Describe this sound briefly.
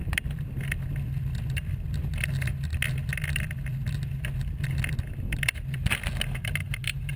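Wheelchair rolling along a path: a steady low rumble with constant irregular rattling and clicking from the wheels and frame over the surface.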